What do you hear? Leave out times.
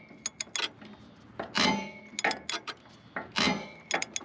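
Socket ratchet wrench clicking in quick runs as nuts are turned, with occasional louder metal clanks of tools against the steel parts.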